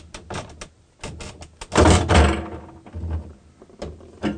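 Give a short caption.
Refrigerator freezer drawer door being lifted off its slide rails, its mounting posts released and hooks freed from the rails: a string of short clicks and knocks.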